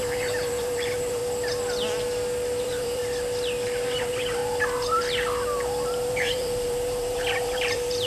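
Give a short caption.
Birds chirping in the bush, many short downward-sweeping calls scattered throughout, over a steady low hum.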